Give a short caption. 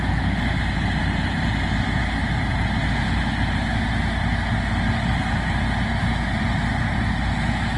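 New Holland TX68 combine harvester running steadily while cutting barley, its engine and threshing machinery making an even, heavy drone.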